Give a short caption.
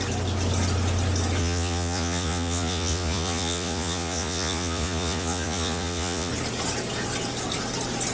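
Aquarium water bubbling and fizzing steadily as a stream of air bubbles rises through the tank, over a low steady hum.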